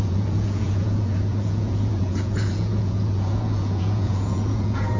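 A steady low hum with a faint even background noise and no speech.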